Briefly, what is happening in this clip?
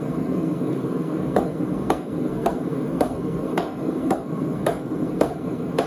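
Blacksmith's hammer forging steel on an anvil.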